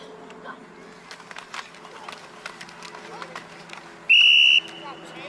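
A referee's whistle blown in one short, loud blast of about half a second, about four seconds in, ending the play. Before it come scattered knocks and clacks from the players.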